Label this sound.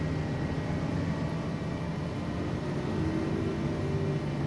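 forklift engine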